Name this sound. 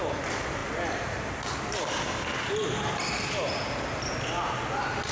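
badminton racket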